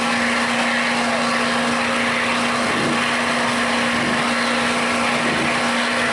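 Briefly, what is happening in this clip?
Duramax diesel V8 of a lifted Chevrolet Silverado mud truck on tractor tires, running loud and steady at an even pitch as the truck creeps slowly through deep mud.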